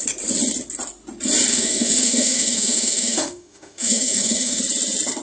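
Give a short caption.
Domestic sewing machine stitching in three spells.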